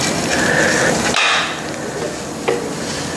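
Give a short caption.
Aircraft propeller being turned slowly by hand to bring number one cylinder to top dead center, with light knocks and handling noise.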